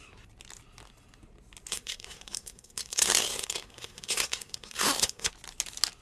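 Silver foil wrapper of a trading card pack being torn open along its crimped seal and crinkled by hand, loudest about two and a half seconds in and again near the end.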